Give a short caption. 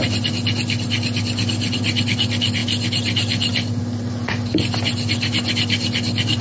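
Wooden rolling pin rolling out stuffed paratha dough on a silicone mat.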